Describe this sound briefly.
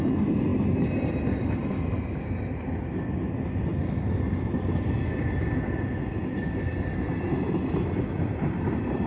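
Covered hopper freight cars rolling past on the rails: a steady rumble of wheels on track that swells and eases, with thin, high metallic squeals from the wheels running through it.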